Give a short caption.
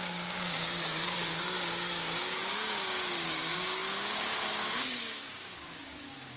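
Turbocharged International 886 super stock pulling tractor running flat out while dragging a sled, a high turbo whistle riding over the engine.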